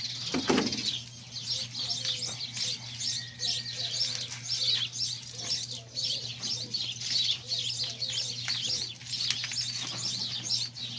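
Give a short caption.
Many small birds chirping at once, a dense, rapid, unbroken chatter, over a steady low hum.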